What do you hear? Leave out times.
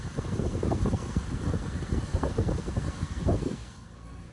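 Van engine running steadily at low speed.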